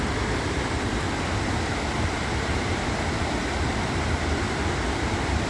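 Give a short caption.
River rapids.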